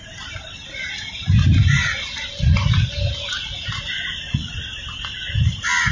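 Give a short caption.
Many birds chirping and calling together over a steady high background chorus.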